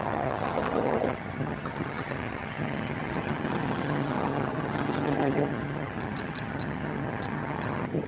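Steady outdoor background of distant road traffic and wind on the microphone, swelling briefly twice, with a few faint high chirps near the end.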